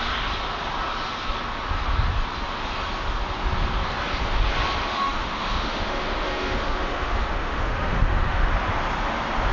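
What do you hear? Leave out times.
Airbus A321neo's Pratt & Whitney geared turbofan engines running at taxi thrust.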